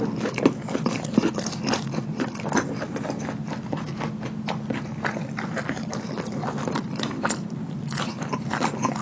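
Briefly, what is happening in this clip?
Close-miked ASMR eating: messy chewing and biting into a burger smothered in cheesy Alfredo sauce, with a steady stream of small mouth clicks and crackles.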